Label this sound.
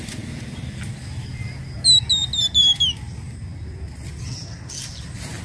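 songbird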